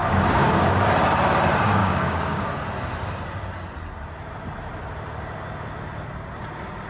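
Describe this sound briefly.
Volvo FH 500 truck's 13-litre straight-six diesel idling steadily, a low hum heard from inside the cab.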